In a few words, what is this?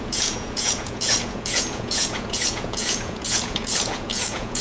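ratchet wrench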